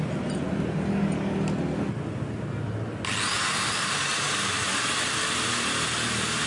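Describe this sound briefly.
Makita 9553 angle grinder, newly rewound with a new armature and stator, switched on and running at speed.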